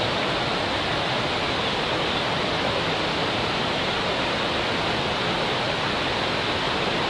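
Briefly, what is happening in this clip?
Waterfall running steadily: an even, unbroken rush of falling water.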